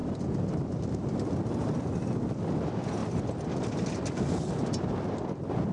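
Strong wind buffeting the microphone on a sailboat's deck: a loud, steady, gusting low rumble.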